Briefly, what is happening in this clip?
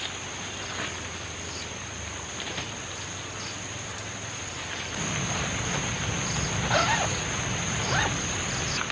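Forest ambience dominated by a steady, high-pitched insect drone.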